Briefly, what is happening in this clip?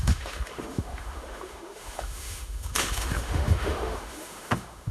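Handling noise in a small boat while a floating gill net is hauled in: uneven low rumbling and water noise.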